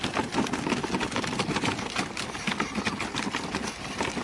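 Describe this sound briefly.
Battery-powered toy ride-on motorcycle moving over a dirt path: a steady mechanical running noise thick with irregular rattling and crunching from its plastic wheels and body.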